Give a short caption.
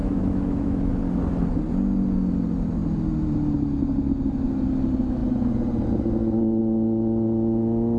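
Kawasaki Z900's inline-four engine running under way on the road, its note rising and falling several times as the throttle is opened and eased.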